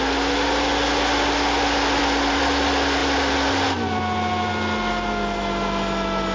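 Polaris RZR side-by-side engine held at high revs with the rear wheels spinning freely in the air, a loud rushing run. About four seconds in the throttle is released: the rush cuts off and the engine note drops and slowly winds down.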